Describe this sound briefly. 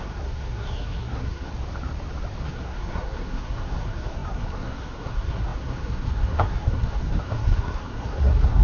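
Steady low rumble of river water and wind around a small aluminium fishing boat, with a few faint knocks.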